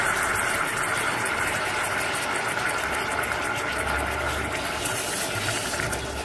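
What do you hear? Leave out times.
Lemon juice and sugar sizzling in a hot stainless steel pot, a steady hiss that slowly fades as the sugar melts into syrup.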